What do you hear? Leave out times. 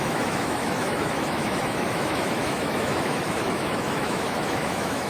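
Fast floodwater rushing down a street: a steady, even rush of water.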